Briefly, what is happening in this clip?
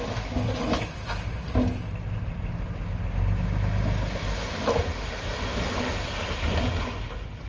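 Engine of small earth-moving machinery running steadily.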